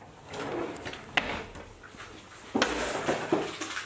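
Kitchen cutlery drawer being handled: a sharp knock about one and a half seconds in, a louder knock near three seconds, then a few small clicks.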